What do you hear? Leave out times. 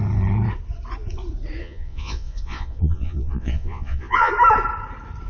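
A standard poodle and an American pit bull terrier play-fighting.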